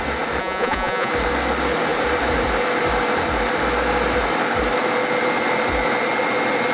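Electric food processor running steadily on low speed, with a steady motor whine, blending basil, garlic and pine nuts into pesto as olive oil is poured in.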